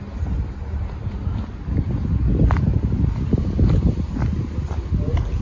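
Wind buffeting the phone's microphone outdoors, a low fluctuating rumble, with a few faint clicks.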